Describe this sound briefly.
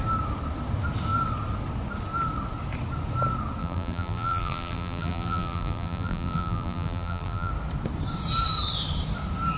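Woodland ambience.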